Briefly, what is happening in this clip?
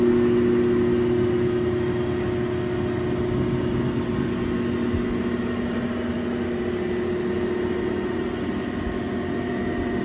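Besly Beloit 318 9-inch horizontal disc grinder running, its 5 HP three-phase spindle motor giving a steady electric hum with a faint high whine. The sound swells slightly a couple of times.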